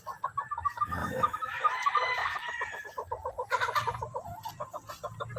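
Chickens clucking in a fast, steady run of short notes, with a rooster crowing over it about one and a half seconds in.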